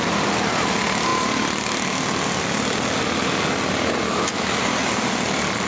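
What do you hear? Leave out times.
Several quarter midget race cars' small single-cylinder engines buzzing together in a steady, continuous drone as they lap a dirt oval.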